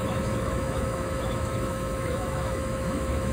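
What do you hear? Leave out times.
Steady low hum and rumble with a faint constant tone, unchanging throughout; no distinct knocks or impacts.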